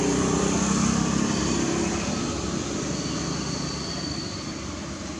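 A motor engine running in the background, with a steady low hum that is loudest in the first second or two and then slowly fades, as if passing away.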